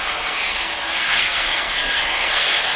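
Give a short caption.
Airbus A320 jet airliner on final approach: a steady high engine whine over a rising jet rumble that grows much louder as the plane comes close and passes by, the whine dipping slightly in pitch as it goes past.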